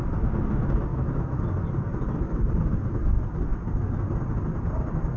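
Steady low rumble of a moving cable car gondola, heard from inside the cabin as it rides along the cable.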